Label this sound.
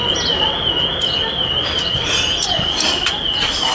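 warbling tone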